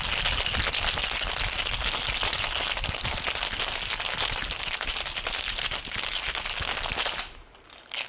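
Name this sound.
cocktail shaker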